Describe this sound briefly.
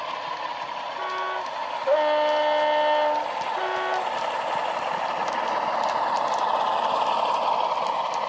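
Bachmann Class 47 model's ESU LokSound decoder playing its diesel engine sound through a small speaker.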